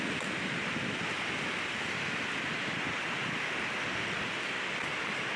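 Steady rush of a river in flood, with four short sharp clicks, one about half a second in and three close together near the end.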